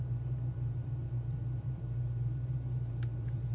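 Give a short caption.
Steady low hum of a running machine or appliance, with a few faint sharp ticks of a lock pick working the pins of a brass Mul-T-Lock Junior cylinder.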